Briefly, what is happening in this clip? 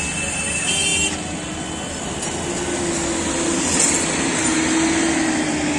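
Steady road-traffic noise of engines and tyres on a busy flyover, with one vehicle passing close.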